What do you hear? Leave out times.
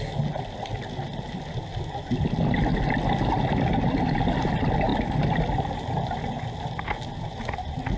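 Scuba diver breathing through a regulator underwater.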